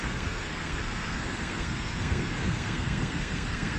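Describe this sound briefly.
Vernal Fall, a large waterfall, crashing onto the rocks at its base.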